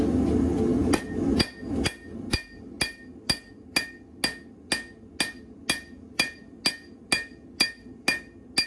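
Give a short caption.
Hand-hammer blows on red-hot quarter-inch leaf-spring steel over the horn of a TFS anvil as the blade is drawn out.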